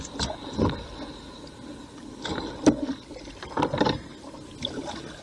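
Kayak paddling: the double-bladed paddle dipping and splashing into the river, short splashes and knocks coming about once a second.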